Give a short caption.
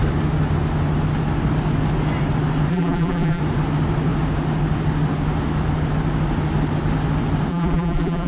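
Fire engine's diesel engine running with a steady low drone.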